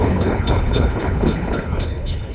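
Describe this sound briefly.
Tail end of a Union Pacific freight train's hopper cars rolling over the crossing.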